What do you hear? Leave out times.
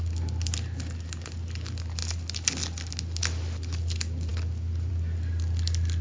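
Plastic mini piping bags crinkling and crackling in the hands as soft clay is squeezed out of them.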